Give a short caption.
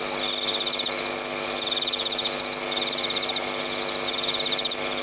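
Night-time chorus of frogs and insects.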